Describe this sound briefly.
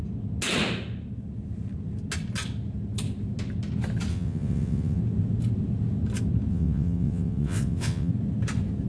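Four rifle shots fired at a paper fly target.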